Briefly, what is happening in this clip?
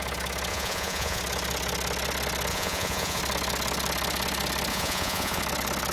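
Ford 4610 tractor's three-cylinder diesel engine idling steadily.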